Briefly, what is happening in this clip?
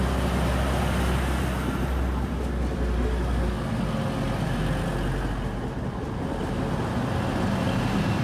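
Two coupled Class 185 diesel multiple units passing at speed over a level crossing: a loud, continuous rumble of diesel engines and steel wheels on the rails, swelling a little as carriages go by.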